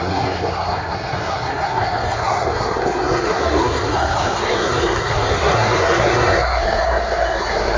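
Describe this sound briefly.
New Holland 3630 tractor's three-cylinder diesel engine running steadily under heavy load while pulling a plough deep through the soil.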